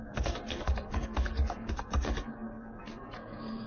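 Computer keyboard being typed on: a quick run of about ten keystrokes over roughly two seconds as a word is entered, followed by a few fainter clicks.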